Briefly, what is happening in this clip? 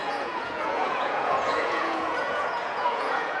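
Live gym sound from a basketball game: crowd chatter filling a large hall with a basketball dribbling on the hardwood. The background level changes abruptly a few times.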